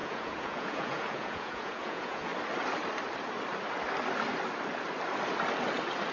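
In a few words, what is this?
river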